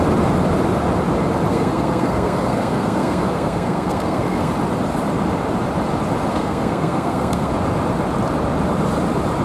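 Intercity coach's diesel engine running as the bus rolls slowly forward at low speed, a steady low drone.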